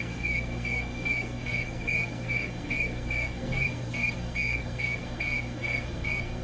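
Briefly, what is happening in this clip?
Male snowy tree cricket (Oecanthus fultoni) calling by rubbing its raised forewings.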